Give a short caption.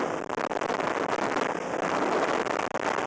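Fast rescue boat's 200 bhp Volvo Penta engine driving its water jet, running under way with a steady rush of water and wind.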